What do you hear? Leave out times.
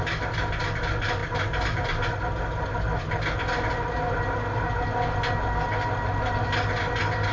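Cab noise of a ČD Cargo class 130 electric locomotive under way with a heavy freight train of about 1500 tonnes: a steady low rumble with a few even running tones.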